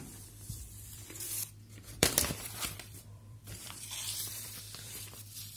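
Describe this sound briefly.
Paper rustling as a notebook page is turned over.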